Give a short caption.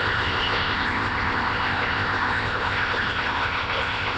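BMW M51 2.5-litre six-cylinder turbo-diesel running steadily.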